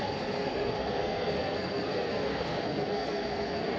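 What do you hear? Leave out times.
Jet airliner engines running loud, with a steady whine over the noise.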